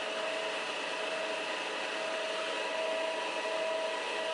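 Arrow Matsuda cam-operated semi-automatic screw machine lathe running, a steady whir with a constant whine in it.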